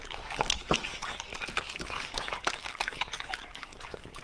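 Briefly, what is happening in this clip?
Two dogs licking and chewing frosting and cake from a plate: a continuous run of quick, irregular wet licks, smacks and clicks.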